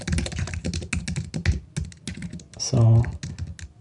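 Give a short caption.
Typing on a computer keyboard: quick, uneven runs of keystrokes with short pauses between them.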